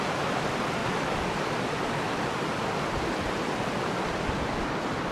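A small river's rapids and low cascades rushing over bedrock, giving a steady, even rush of water.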